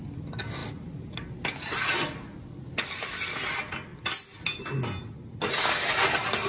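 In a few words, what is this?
metal scraping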